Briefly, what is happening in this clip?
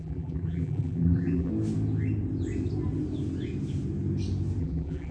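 Steady low mechanical rumble, like a running engine.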